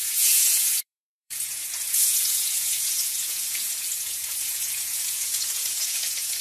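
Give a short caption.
Pieces of stinging catfish (shing) frying in hot oil in a frying pan.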